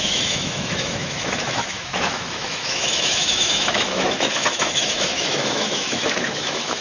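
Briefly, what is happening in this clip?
Two radio-controlled monster trucks racing: motors and drivetrains whining, tyres running on asphalt, with clatter and knocks as they bounce over ramps and obstacles.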